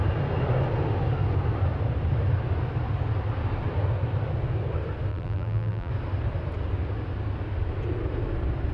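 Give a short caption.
Jet airliner's engines rumbling, the deep roar slowly fading as the aircraft moves away.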